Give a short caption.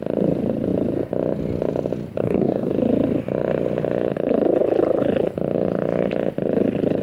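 Domestic cat purring steadily close to the microphone while being stroked on the head.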